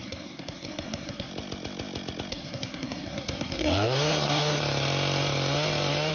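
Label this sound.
chainsaw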